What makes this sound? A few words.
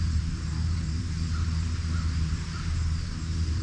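insects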